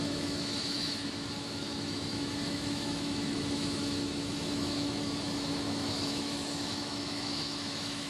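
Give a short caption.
New Holland CR8.90 combine harvester working in wheat while it unloads grain through its auger into a trailer, with a New Holland T7 tractor running alongside.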